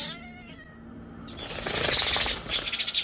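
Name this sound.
cat and birds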